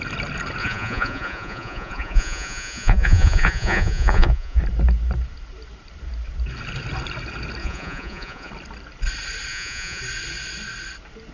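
A diver breathing underwater through a scuba regulator: a hissing inhalation, then a loud rush of bubbling exhaust about two and a half seconds in, then another long hissing inhalation.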